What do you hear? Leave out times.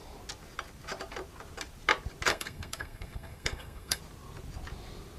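Irregular light clicks and taps of a thin sheet-metal shield and wire bundle being handled and fitted into place inside an oscilloscope chassis.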